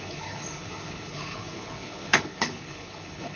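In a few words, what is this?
spatula stirring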